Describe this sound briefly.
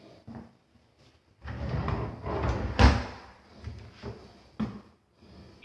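Bathroom vanity cabinet doors being opened and shut: a stretch of rubbing and rattling.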